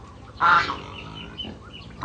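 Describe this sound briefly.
Domestic geese honking again and again: several loud calls, with quieter, higher calls between them.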